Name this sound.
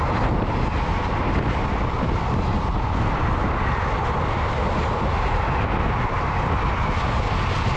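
train horn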